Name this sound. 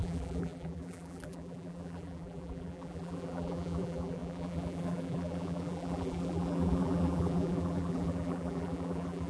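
ocean surf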